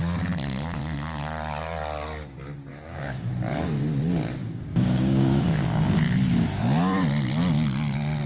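Racing quad bike engines revving hard as the quads pass on a dirt track, the pitch rising and falling with the throttle. The sound drops briefly about two and a half seconds in, then a louder engine comes in suddenly about four and a half seconds in.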